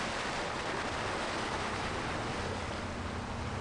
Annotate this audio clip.
Soundscapes > Nature
250814 081232 PH Tingloy island coast atmosphere
Tingloy island coast atmosphere. (take 2) I made this recording in the morning, on the western coast of Tingloy, a small island in Batangas Province, in the Philippines. One can hear gentle waves and wavelets lapping the rocky coast, while fishermen are using small motorboats (outrigger canoes called Bangka) in the distance. At about #4:41, one of these Bangka will pass nearby, while a motorbike passes by gently on the small road in my back. In the background, some cicadas and birds can be heard, as well as some distant voices. Recorded in August 2025 with a Zoom H5studio (built-in XY microphones). Fade in/out applied in Audacity.
ambience, atmosphere, Bangka, birds, boat, boats, cicadas, field-recording, fishermen, fishing, island, morning, motor, motorboat, motorboats, ocean, Philippines, sea, seaside, shore, soundscape, Tingloy, water, wavelets, waves